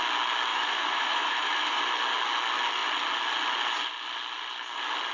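Shortwave static and hiss from a Tecsun DR-920C portable radio's small speaker as it is tuned between stations across the 49-metre band. The steady noise has no bass and shifts a little as the tuning knob moves.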